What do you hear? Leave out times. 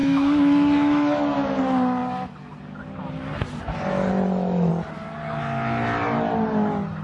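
Several racing cars' engines running hard as the cars pass through a corner, the engine notes rising and falling with throttle and gear changes, with several cars overlapping.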